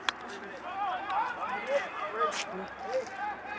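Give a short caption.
Voices of players and spectators at a rugby league match, shouting and calling out in many short cries.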